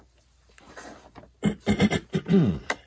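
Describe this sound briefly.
Handling noise as a 1/8-scale RC desert truck is picked up by hand: light clicks and knocks.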